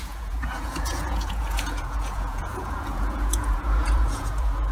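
Scattered light clicks and handling noise over a steady low rumble.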